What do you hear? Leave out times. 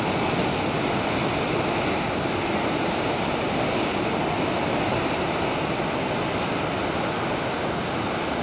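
Heavy Pacific surf breaking and washing over coastal rocks: a continuous, steady rush of surging whitewater, somewhat dulled in the highs by tape over the microphone.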